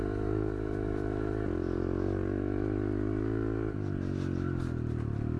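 2021 Honda CRF110F pit bike's small air-cooled four-stroke single, fitted with an aftermarket exhaust, running under throttle on a trail ride. It holds a steady note, rolls off about three and a half seconds in, then picks up again near the end.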